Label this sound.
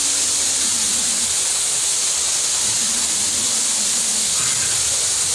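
waterfall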